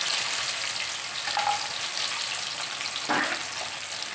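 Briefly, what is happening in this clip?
Battered mock-chicken pieces deep-frying in hot oil in a steel pot.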